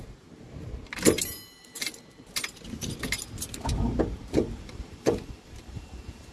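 Ignition keys jangling in the cab of a 1974 Chevy C30 truck, with a string of sharp clicks and knocks as the key is worked. The loudest click, about a second in, is followed by a brief metallic ringing.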